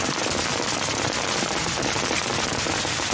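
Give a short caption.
Heavy rain falling steadily, an even hiss of drops with no let-up.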